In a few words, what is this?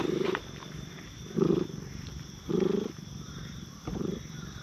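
cat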